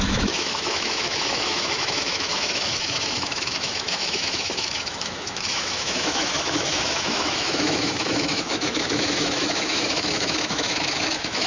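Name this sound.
concrete pump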